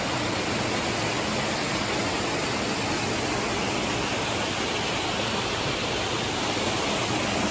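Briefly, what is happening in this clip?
Steady rush of water from a rocky mountain stream and its small cascades.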